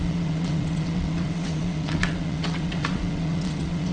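Computer keyboard keys clicking in short irregular taps as a few letters are typed, over a steady low electrical hum.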